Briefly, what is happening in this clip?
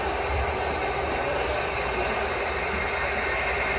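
A long model coal train, a string of about 90 hopper cars, rolling steadily along the track, with a crowd talking in the background.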